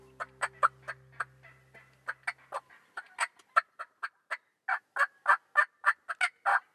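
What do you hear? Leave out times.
Wild turkeys calling in long runs of rapid, evenly spaced notes.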